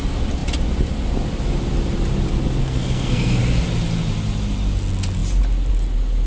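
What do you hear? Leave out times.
Truck engine running on the road with a steady low rumble.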